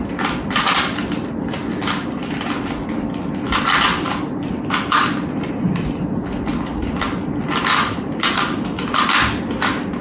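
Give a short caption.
Plastic Rubik's Cube being turned quickly by hand, its layers clicking and clacking irregularly in quick runs with short pauses, over a steady low hum.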